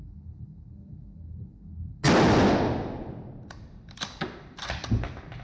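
A bolt-action rifle fires a single loud shot about one and a half seconds in, echoing in an indoor range. The bolt is then worked, with several sharp metal clicks.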